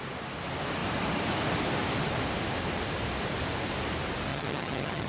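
Falcon 9 rocket's nine first-stage Merlin engines at full thrust during liftoff: a dense, steady rushing noise that swells about half a second in.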